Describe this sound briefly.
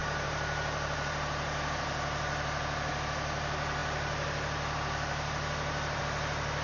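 Aerial boom lift's power unit running with a steady low hum.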